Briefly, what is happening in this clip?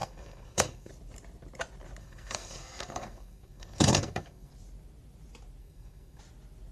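Cardboard toy box and plastic packaging tray being handled: scattered clicks and rustles.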